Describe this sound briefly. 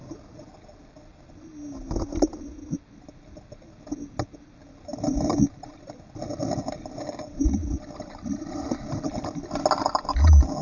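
Muffled underwater sloshing and bubbling of an Entlebucher Mountain Dog paddling close to the camera, heard through a sealed underwater camera housing. It comes in irregular swishes.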